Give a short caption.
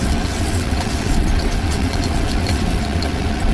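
Steady engine and road noise of a moving vehicle heard from inside its cabin: a continuous low rumble.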